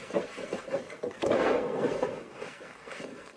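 Wrestlers going down and scuffling on a plastic-tarp-covered mat, with a loud rough rustle lasting about a second, beginning about one and a half seconds in. A man says a word and laughs near the start.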